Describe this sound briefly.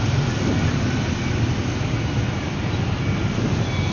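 Busy street traffic of motorbikes and cars: a steady rumble of engines and tyres.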